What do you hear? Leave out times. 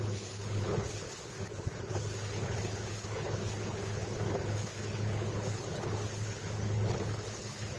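Wind buffeting the microphone over the rush of choppy water, with the steady low hum of a motorboat engine underneath.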